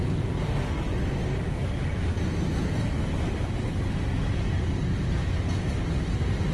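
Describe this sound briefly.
Freight train of covered hopper cars rolling past close by: steel wheels running on the rails in a loud, steady, deep rumble.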